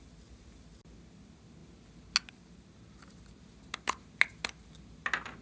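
Plastic lipstick tubes and caps being handled and pulled apart, giving sharp plastic clicks: one about two seconds in, a quick run of four a little after four seconds, then a short scraping click about five seconds in.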